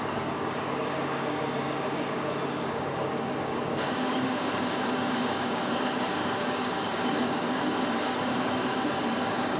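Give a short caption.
Metal lathe running, its cutting tool turning a metal bar, with a steady whine from the machine.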